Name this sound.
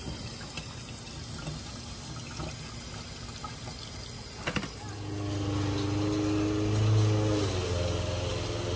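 motor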